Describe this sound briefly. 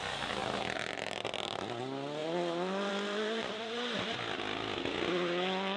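Rally car at full throttle out of a corner.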